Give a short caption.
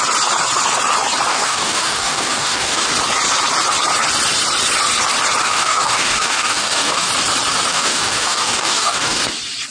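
CNC plasma cutter torch cutting 3/16-inch steel plate: a loud, steady hiss of the arc and air jet, cutting out briefly a few times as the torch stops between cuts.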